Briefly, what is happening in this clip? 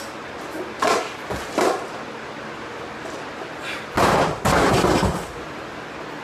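Heavily loaded barbell with black plates being lifted from wooden blocks in a clean.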